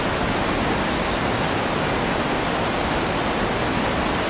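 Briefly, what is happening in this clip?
Steady rush of flowing water, an even hiss that never changes or breaks.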